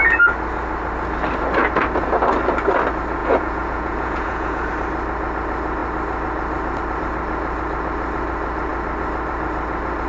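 Fire engine idling steadily, heard from inside the cab. A short radio beep ends the dispatch at the start, and a few sharp clicks come between about one and three seconds in.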